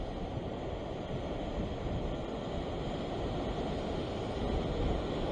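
Ocean swell washing against a rock ledge: a steady, low, rumbling wash of surf.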